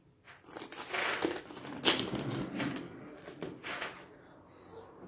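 Thin clear plastic packaging crinkling as it is handled by hand, in irregular rustles that are busiest in the first couple of seconds and taper off near the end.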